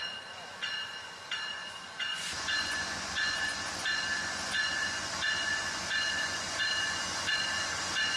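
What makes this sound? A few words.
train bell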